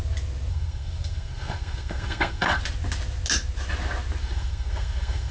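Bedclothes rustling and two soft knocks about halfway through, as a phone is put away in bed, over a steady low hum.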